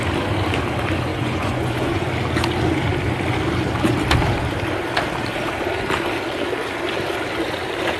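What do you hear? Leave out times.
Swimming pool water trickling steadily, with a few faint clicks.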